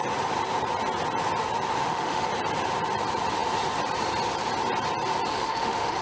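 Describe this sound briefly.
High-speed CNC drilling machine's spindle driving a twist drill into a metal plate: a steady machining noise with a constant high whine over it.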